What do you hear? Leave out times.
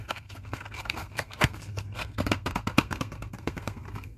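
Small paperboard box being handled and its flaps folded shut.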